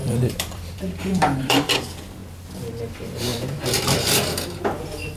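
Cutlery and plates clinking a few times, with quiet voices underneath; the sharpest clink comes about one and a half seconds in.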